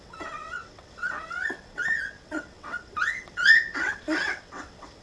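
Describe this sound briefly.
Newborn Brittany puppies whimpering and squeaking in short, high calls that slide up and down.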